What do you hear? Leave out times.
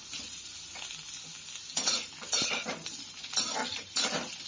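Chopped onions sizzling in hot oil in a kadai, stirred with a perforated steel ladle that scrapes and knocks against the pan again and again.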